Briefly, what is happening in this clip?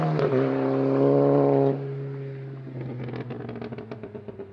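Tuned VW Golf GTI Performance's 2.0-litre turbocharged four-cylinder with an aftermarket valved exhaust accelerating hard past, its note rising on approach and dropping as it passes. After a sharp crack, the driver lifts off and the exhaust lets out a rapid string of pops and crackles on the overrun while the engine note falls away and fades.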